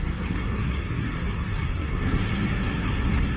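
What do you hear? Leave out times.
Dirt bike engine running at low riding speed, heard from the rider's own bike, with the engines of a group of trail motorcycles riding close around it. The sound is steady throughout.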